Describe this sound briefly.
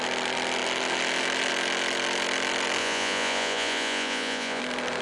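Suzuki V-Strom DL650's V-twin engine running under way.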